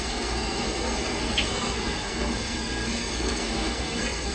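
Gas wok burner running with a steady low rumble and hiss. A couple of faint light clicks sound over it.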